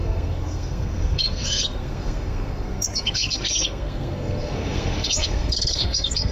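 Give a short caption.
European goldfinch singing: about five bursts of rapid, high twittering notes with short pauses between them.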